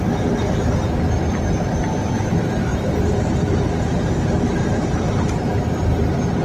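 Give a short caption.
Semi truck cruising, heard from inside the cab: a steady low rumble of diesel engine and road noise.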